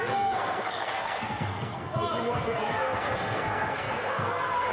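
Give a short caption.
A basketball bouncing on a hardwood gym floor under steady, overlapping chatter and shouts from players and spectators, echoing in a large gym.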